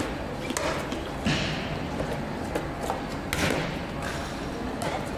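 Volleyballs being struck and bouncing on the hard court floors: scattered sharp smacks at irregular intervals, the loudest about three and a half seconds in, over the steady din of a large hall with several courts in use.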